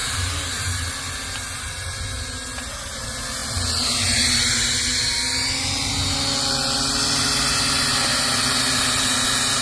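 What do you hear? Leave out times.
Small toy quadcopter drone in flight, its propeller motors giving a steady high-pitched whine. The pitch dips and recovers a few times as the motor speed changes.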